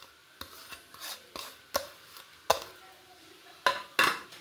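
Scattered clicks and knocks of a plate and a metal potato masher against a mixing bowl as grated carrot and chopped capsicum are tipped onto mashed potatoes, with a quicker run of knocks near the end.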